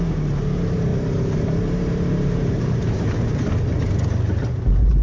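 A Polaris RZR XP 1000 High Lifter side-by-side's twin-cylinder engine running steadily as it drives along a dirt trail, heard from the cab. Near the end a loud low rumble takes over.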